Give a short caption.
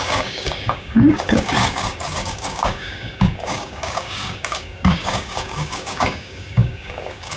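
Dotted-adhesive tape runner pulled in short strokes along a thin cardstock die-cut, giving faint, irregular scrapes and clicks.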